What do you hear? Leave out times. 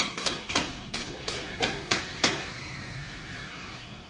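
Irregular clinks and knocks of dishes and utensils being handled, coming in clusters with short pauses between them.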